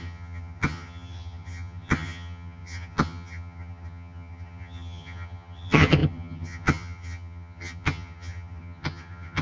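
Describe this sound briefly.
Basketball bouncing on an outdoor asphalt court.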